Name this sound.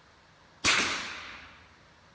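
rifle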